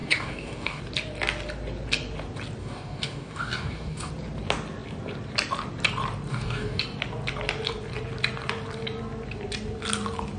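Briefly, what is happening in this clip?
Close-up eating sounds of a person eating chicken feet in red chili sauce with rice by hand: chewing and biting with many short, sharp mouth clicks and smacks.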